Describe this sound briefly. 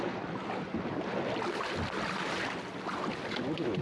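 Knocks and clicks of gear being handled aboard a bass fishing boat, over wind and water noise and a faint steady hum.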